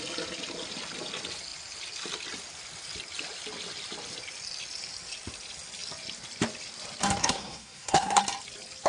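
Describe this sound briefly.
Dishes being rinsed by hand.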